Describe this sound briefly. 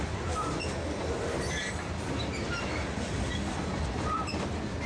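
Freight train cars rolling past at close range: a steady clatter and rumble of steel wheels on the rails. Short, high squeals from the wheels come through it now and then.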